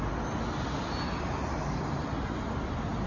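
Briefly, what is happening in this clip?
City road traffic: cars and a bus passing on the street below, a steady rush of engines and tyres.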